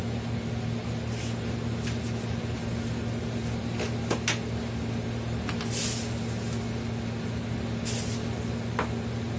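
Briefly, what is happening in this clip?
A steady low hum made of two constant low tones, with scattered light clicks and knocks from kitchen work while ingredients are being prepared.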